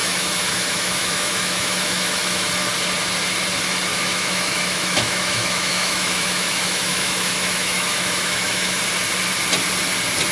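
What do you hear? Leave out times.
Two Eldorado gun drilling machines running together mid-cut: a steady machine drone with a constant low hum and a high hiss, unchanging throughout.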